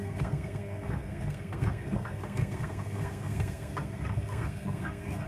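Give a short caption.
AEG Öko-Lavamat 6955 Sensorlogic front-loader tumbling a load of whites in the main wash: the drum motor starts, runs with a steady hum while water sloshes and the wet laundry flops inside the drum.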